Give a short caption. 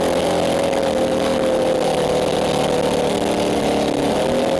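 30 cubic inch Bourke two-stroke engine being cranked in four short bursts.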